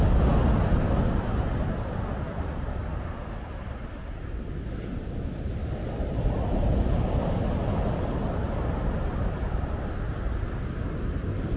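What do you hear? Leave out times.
Sea waves breaking and washing up a dark sand-and-pebble beach.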